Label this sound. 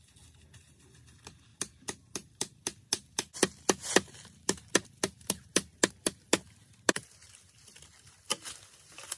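knife chopping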